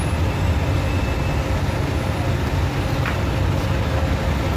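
Low, steady rumble of several vehicle engines running at idle and low speed as a line of trucks and cars creeps forward to board a car ferry.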